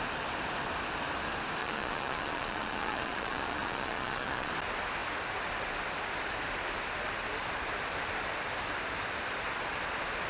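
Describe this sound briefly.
Steady, unbroken rush of running water from the river and waterfall below the path.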